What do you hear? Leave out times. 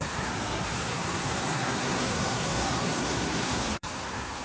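Steady freeway traffic noise on wet pavement: tyres hissing through water as cars and semi-trucks pass, broken by a few brief dropouts.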